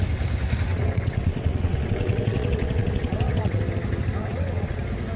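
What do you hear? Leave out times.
Outdoor street ambience: people talking in the background over a steady low rumble.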